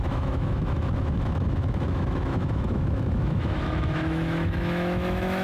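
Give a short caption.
Subaru WRX STI's turbocharged flat-four engine running at a steady engine speed.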